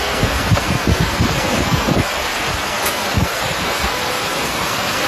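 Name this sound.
wind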